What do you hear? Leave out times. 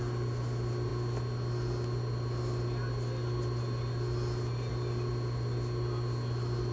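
Steady low electrical hum with a faint, thin high whine over it, unchanging throughout.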